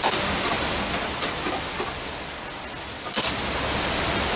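Laptop keyboard being typed on in scattered, faint keystrokes, with a louder short burst of keys about three and a half seconds in.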